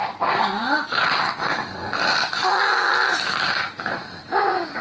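A girl's wordless vocalizing: drawn-out moans and growl-like sounds sliding up and down in pitch, loudest about halfway through.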